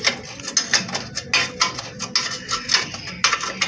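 Irregular sharp metallic clicks and clinks, a few a second, from a spanner working the bolts that hold the mudguard to a rickshaw's front fork.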